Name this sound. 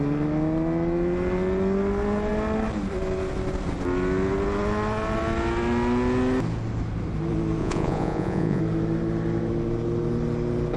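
motorcycle engine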